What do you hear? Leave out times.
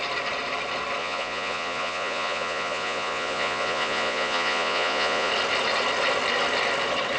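Electric motor spinning a large Benham disc: a steady mechanical whir that grows louder as the speed is turned up.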